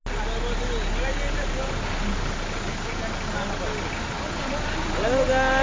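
Steady rush of a fast mountain river's whitewater running over rocks, the Lidder River, with faint voices over it and a clearer voice starting near the end.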